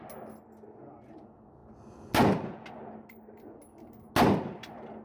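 An AR-15-style rifle fired twice, about two seconds apart, each loud shot followed by a short echoing tail.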